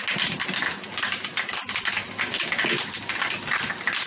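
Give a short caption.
Mustard and fenugreek seeds frying in hot oil in a nonstick pan, spluttering and popping as the seeds burst.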